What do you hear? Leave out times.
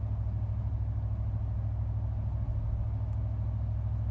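Steady engine and road drone of a car being driven, heard from inside the car.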